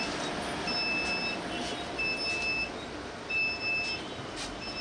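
Door-open warning alarm of a Force Motors AC bus, sounding a high beep about every 1.3 s, each beep about half a second long, over steady background noise.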